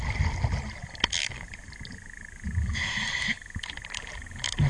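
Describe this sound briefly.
A diver breathing underwater through a regulator: a hiss on each inhalation.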